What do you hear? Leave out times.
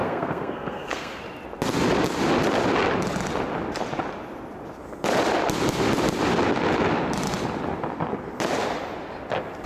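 Aerial fireworks bursting overhead.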